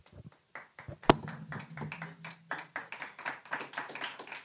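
People clapping by hand, starting a little under a second in and going on quickly and unevenly, with one sharp, louder click about a second in.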